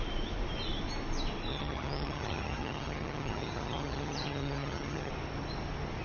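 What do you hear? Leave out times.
Outdoor garden ambience with birds chirping here and there over a steady background hiss, and a faint steady high tone running underneath.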